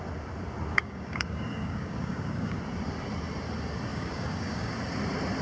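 Steady low wind and road noise, with two sharp clicks about half a second in. Cars pulling up and starting across a railroad grade crossing, the noise rising slightly toward the end.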